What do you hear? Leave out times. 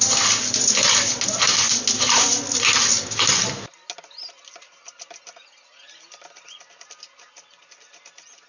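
Steel spoon stirring and scraping pearl millet seeds in a stainless steel pan, the seeds rattling against the metal as they are gently warmed.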